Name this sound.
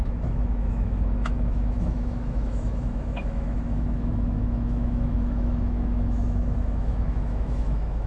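truck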